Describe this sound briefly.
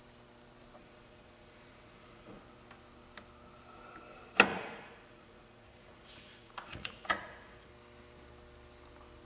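Wooden weight-driven kinetic sculpture (Clayton Boyer's Steampunk Impulse Engine) running.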